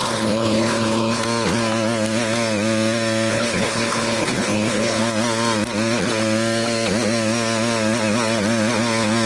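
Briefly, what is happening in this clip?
Small single-cylinder 6.5 hp Briggs & Stratton gas engine running the hydraulic pump of a homemade mini excavator, its pitch wavering up and down throughout as the machine drives and works its hydraulics.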